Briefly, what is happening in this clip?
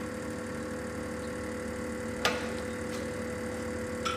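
A concrete compression testing machine's hydraulic pump hums steadily as the load on a concrete specimen rises toward failure. Three sharp cracks come from the specimen under load.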